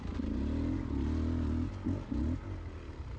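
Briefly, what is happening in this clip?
Beta 300 two-stroke enduro motorcycle engine revving up and down in quick, uneven blips of the throttle.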